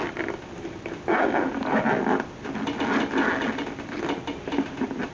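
Scratchy rustling and rattling from hands handling a rubber basketball purse, rubbing at its zipper, gold chain and strap, in a few short spells.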